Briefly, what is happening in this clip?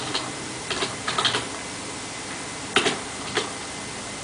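Computer keyboard keys being typed, a string of sharp clicks in short irregular runs with pauses between, typing a two-word search query.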